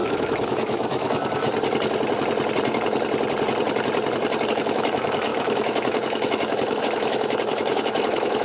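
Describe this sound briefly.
Brother PE800 computerized embroidery machine stitching a design, its needle running in fast, steady strokes.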